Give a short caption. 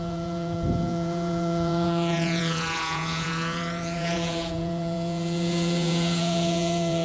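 Electric SAB Goblin Fireball RC helicopter in flight: its motor and rotor head give a steady, pitched hum with a whine of overtones.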